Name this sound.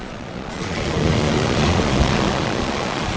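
ocean waves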